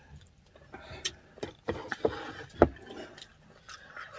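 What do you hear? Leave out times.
Eating sounds: utensils clinking and scraping on a dish.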